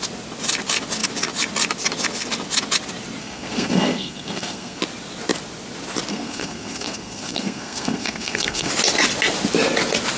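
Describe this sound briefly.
Hook knife (spoon-carving knife) cutting shavings out of the bowl of a wooden ladle.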